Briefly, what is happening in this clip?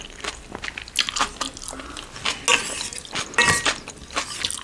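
A person eating close to the microphone.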